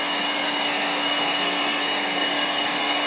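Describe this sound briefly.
Electric AC air pump running steadily as it blows air into an exercise ball, a motor whine over a rush of air.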